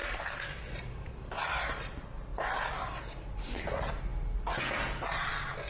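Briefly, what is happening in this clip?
A wire whisk scraping in a glass bowl of cake batter and a spoon scraping flour off a plate, as a handful of short, irregular scraping strokes with a light click.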